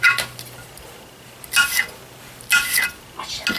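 Kitchen knife chopping through a potato onto a glass cutting board: about five sharp clicks, roughly a second apart.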